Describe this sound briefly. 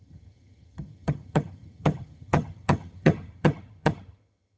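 Hammer driving nails into wood: a few single blows.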